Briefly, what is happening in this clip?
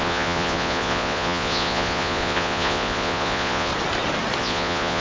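Steady rain falling, an even hiss of raindrops with no let-up, with a few faint high chirps now and then.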